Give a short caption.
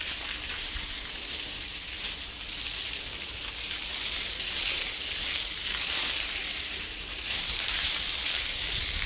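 Garden hose jet nozzle spraying a hard stream of water onto asphalt: a steady hissing splatter, with a few low thumps.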